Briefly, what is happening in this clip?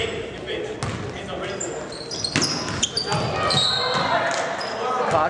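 Basketball bouncing and sneakers squeaking on a hardwood gym floor, with crowd chatter echoing in the large hall.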